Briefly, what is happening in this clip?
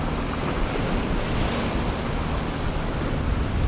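Ocean surf breaking and washing over rock-jetty boulders, with strong wind buffeting the microphone.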